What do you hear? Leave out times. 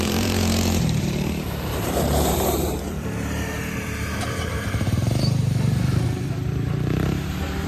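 Small children's snowmobile engines running and revving over snow, across several short clips.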